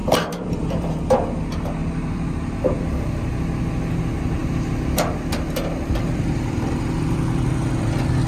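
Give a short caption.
JCB 205 tracked excavator's diesel engine running steadily at idle, with scattered sharp knocks and clicks on top.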